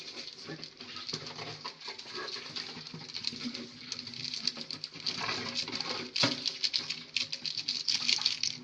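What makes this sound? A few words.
stirring pot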